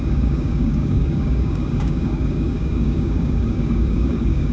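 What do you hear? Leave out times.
Steady low rumble inside the cabin of a Boeing 737-700 rolling on the ground just after landing, its engines and wheels running as it slows and turns off toward the taxiway.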